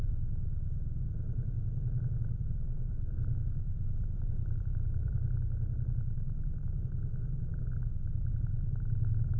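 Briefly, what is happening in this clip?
Boat engine running steadily: a loud, even low rumble with a faint higher hum over it.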